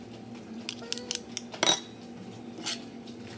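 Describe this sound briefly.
A spoon clinking and scraping against a metal pot as fried fish and sauce are served onto rice: a few sharp clinks.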